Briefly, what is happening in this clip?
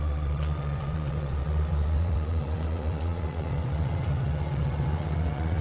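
Volvo B7TL double-deck bus's six-cylinder diesel engine and automatic gearbox in kickdown: the gearbox drops a gear under full throttle and the engine pulls hard, its whine climbing slowly and steadily in pitch as the bus accelerates, heard from inside the passenger saloon.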